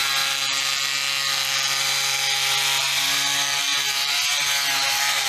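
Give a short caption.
Milwaukee cordless oscillating multi-tool fitted with a triangular 120-grit sanding pad, running steadily while it scuffs the fiberglass hull bottom to prepare it for an adhesive keel guard. It makes a continuous buzzing whine whose pitch sags briefly a few times.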